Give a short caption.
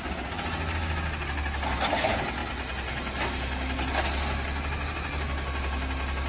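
Natural-gas-powered automated side-loader garbage truck idling with a steady low hum.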